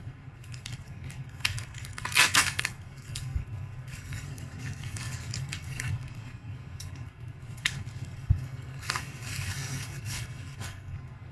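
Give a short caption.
Plastic bubble wrap being handled and unwrapped, an irregular run of crinkles and crackles.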